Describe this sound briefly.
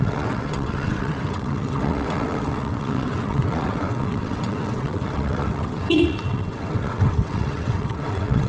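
Steady rush of wind and road noise from a bicycle ride, with small knocks from bumps along the way.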